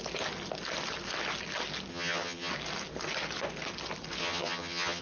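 A stainless-steel wire masher working through thick, creamy shredded-chicken filling in a mixing bowl: irregular squishing and scraping, with scattered clicks of the metal against the bowl and a sharper click near the end.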